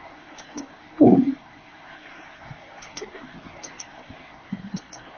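Computer mouse clicking a few times, mostly in quick press-and-release pairs. A brief low muffled sound comes about a second in.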